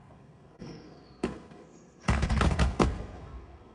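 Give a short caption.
Aerial fireworks shells bursting in volleys.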